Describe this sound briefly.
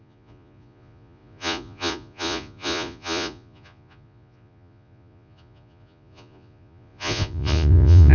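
Ratchet wrench turning the threaded rods of two coil-spring compressors on a Jeep Cherokee's front coil spring, compressing the spring further for removal.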